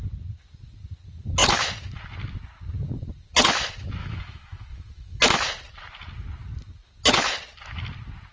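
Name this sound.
pistol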